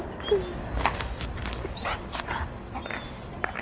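A husky-type dog whining and yipping with excitement, in short high cries that bend up and down.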